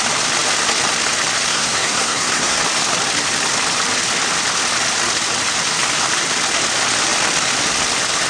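Steady rush of falling water from a swimming pool's waterfall feature.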